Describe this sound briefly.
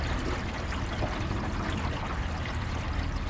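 Water lapping and trickling against the hull of a small jon boat.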